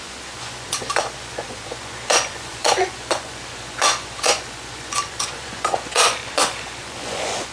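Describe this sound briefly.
A string of about ten sharp, irregular clicks, some of them loud and a few with a short ring.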